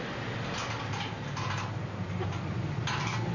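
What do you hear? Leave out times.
Irregular knocks and clanks of parts being handled and fitted together while assembling a sewing-machine table and stand, over a steady low rumble of traffic.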